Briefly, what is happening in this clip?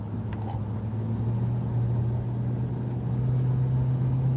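Pickup truck engine and road noise heard from inside the cab while driving, a steady drone whose pitch dips and rises with speed. It grows loudest in the later part.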